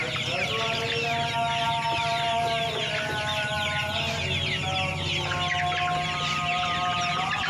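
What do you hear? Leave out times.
A large flock of about two-month-old chickens cheeping and clucking together in a dense, constant chorus.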